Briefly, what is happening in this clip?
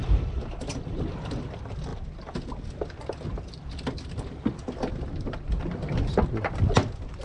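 Irregular pattering and slapping of freshly caught small scad flapping on a fibreglass boat deck as they are shaken off a multi-hook line, over a low rumble.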